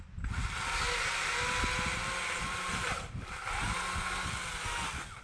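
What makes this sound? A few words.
chainsaw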